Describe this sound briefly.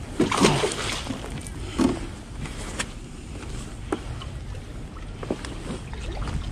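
A hooked tautog (blackfish) splashing as it is reeled up beside a kayak and lifted from the water, with water sloshing and a few sharp knocks and clicks.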